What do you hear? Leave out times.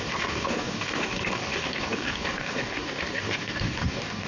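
Irish wolfhound puppies lapping milk from a ceramic bowl.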